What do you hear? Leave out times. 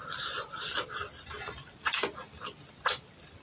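Rice being eaten by hand: mouth-close chewing with sharp wet smacks and clicks at irregular intervals, and fingers mixing rice on a steel plate with a couple of brief rustling scrapes.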